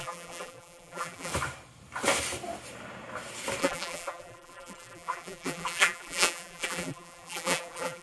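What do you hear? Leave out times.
Kittens playing on carpet and a nylon toy cover: irregular scratching, rustling and patter of small paws.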